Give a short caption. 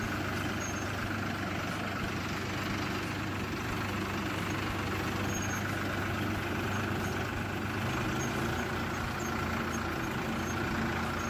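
Ford 3600 tractor engine running as the tractor drives across a harvested paddy field.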